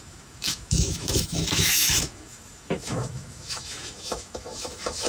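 Light handling noises of stamping and paper work: a sharp click about half a second in, then about a second and a half of rustling with light taps, then faint scattered ticks.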